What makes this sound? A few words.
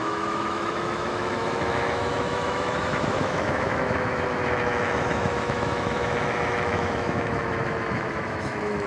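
electric dirt bike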